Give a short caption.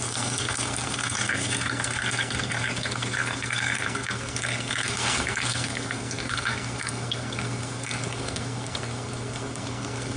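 A thin stream of water poured into a glass mug packed with loose dried leaves, splashing as it fills.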